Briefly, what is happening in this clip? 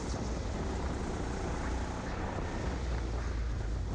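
Go-kart engine running hard around a track, its revs rising and falling through the corners, with a heavy low rumble on the kart-mounted camera.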